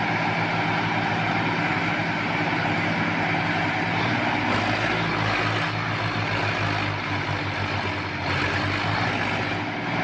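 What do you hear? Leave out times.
Two Sonalika tractors' diesel engines running hard under heavy load, pulling against each other in a tug-of-war. A steady, loud engine drone that barely changes.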